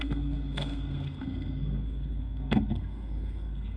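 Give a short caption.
Hands rummaging through plastic dolls and stuffed animals in a wooden toy chest: scattered clicks and knocks.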